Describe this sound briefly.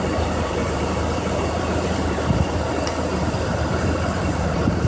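Power drill spinning its bit with no load.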